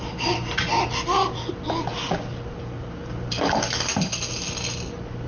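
A clear plastic bin being handled by a baby: small knocks and clicks, then a longer rattling clatter about three and a half seconds in that lasts about a second and a half.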